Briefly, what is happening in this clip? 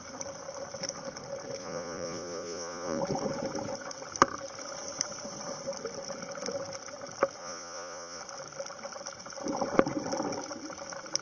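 Underwater sound of a scuba diver breathing through a regulator.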